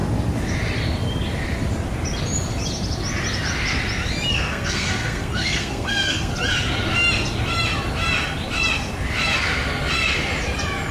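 Several birds chirping and calling at once: a busy mix of short, repeated chirps and harsher calls that thickens about a third of the way in, over a low steady background rumble.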